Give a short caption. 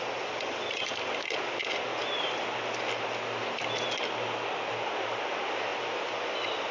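A blue jay at a wooden feeder tray of peanuts and sunflower seeds, its landing and pecking making sharp, scattered taps and knocks on the board and shells.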